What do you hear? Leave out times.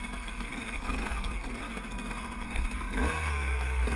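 Enduro dirt bike engine running under load on a rough trail, the revs rising and falling again and again as the throttle is worked, with rattling from the bike over rocky ground.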